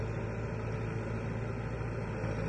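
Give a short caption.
Kubota MU5502 tractor's four-cylinder diesel engine running steadily as it works a rotavator through flooded paddy mud, growing gradually louder as the tractor approaches.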